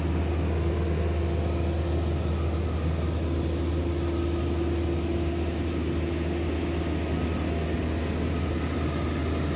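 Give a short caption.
Lechmotoren mobile ground power generator running steadily with a loud, low, even hum.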